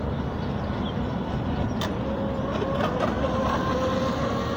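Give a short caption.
Electric RC speedboats running on the water, one with a brushless 540 motor and one with a brushed 21T 540 motor.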